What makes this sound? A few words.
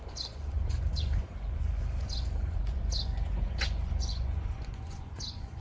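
bird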